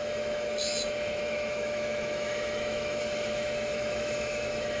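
Tool and cutter grinder running, its wheel spindle giving a steady tone over motor noise, with a brief high hiss about a second in as the wheel lightly grinds a tooth of a milling cutter held on its arbor.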